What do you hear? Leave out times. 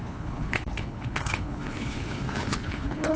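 Poker chips clicking and clacking as they are fiddled with at the table: many sharp, irregular clicks throughout.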